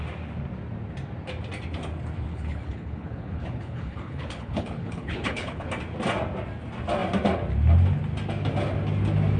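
Thin painted sheet-metal gutter being handled and bent, rattling and clanking again and again. A low steady hum comes in about seven and a half seconds in.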